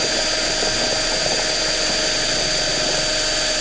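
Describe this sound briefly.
Hand-held drill with a paddle mixer attachment, running steadily as it stirs thinned grey paint in a plastic bucket.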